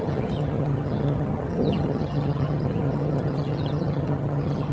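Outdoor background ambience: a steady low rumble with a few faint, short high chirps scattered through it.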